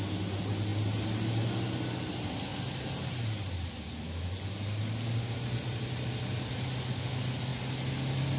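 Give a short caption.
Toyota Noah 4WD minivan's engine heard from inside the cabin while driving on a muddy, waterlogged dirt road.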